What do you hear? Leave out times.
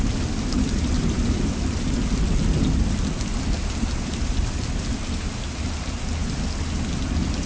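Moderate thunderstorm: thunder rolling in long low rumbles over steady rain.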